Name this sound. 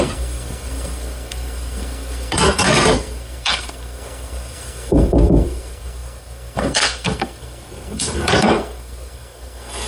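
knocking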